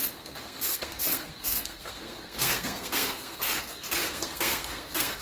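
Aerosol spray-paint can giving a quick run of short hissing bursts, about three a second, misting a light coat of brown paint.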